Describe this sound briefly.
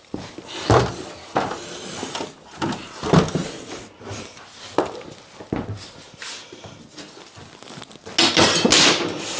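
Scattered knocks, taps and scrapes from handling a drywall sheet and a drywall T-square on a bare floor.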